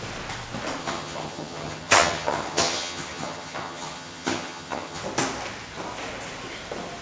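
Footsteps and scattered knocks on a wooden parquet floor as children walk on carrying cardboard placards, the loudest two thuds about two and two and a half seconds in.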